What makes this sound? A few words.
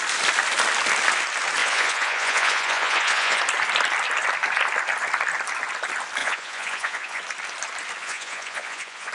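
applause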